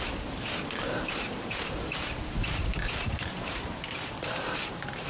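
Aerosol can of black enamel engine paint spraying in short hissing bursts, two or three a second.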